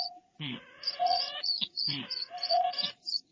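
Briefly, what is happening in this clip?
Recorded calls of greater painted-snipe and a rail, mixed as a bird-trapping lure.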